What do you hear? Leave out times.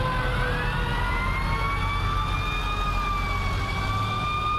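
Fire trucks driving past with sirens.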